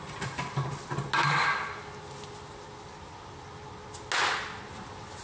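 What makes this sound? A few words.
metal toy parts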